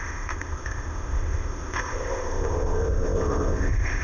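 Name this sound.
road traffic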